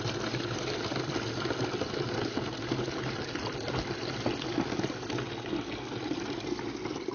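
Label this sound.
water flow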